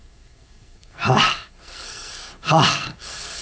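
A man breathing out audibly into a handheld microphone: two short voiced, sigh-like sounds about a second and a half apart, each trailing off into a soft breathy exhale.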